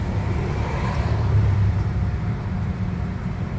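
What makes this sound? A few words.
background rumble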